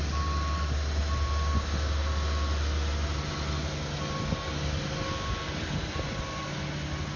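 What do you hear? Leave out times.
Diesel engine of an asphalt paving machine running steadily at a low hum.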